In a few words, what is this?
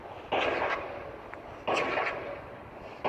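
pile driver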